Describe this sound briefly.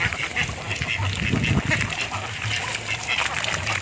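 A large flock of Indian runner ducks quacking, many short calls overlapping, over a low rumble.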